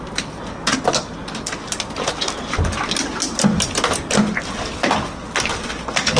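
A large mass of sticky slime being kneaded and peeled off a pool floor by hand, making irregular clicks and pops.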